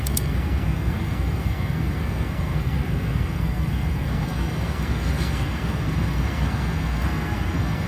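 Steady cabin noise of an airliner in flight: an even, deep rumble of engines and rushing air. A couple of faint clicks come right at the start.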